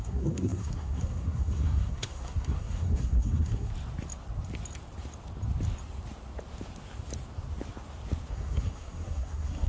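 Footsteps of a person and a dog walking, on grass and then on an asphalt path: soft, irregular low thuds with faint light clicks.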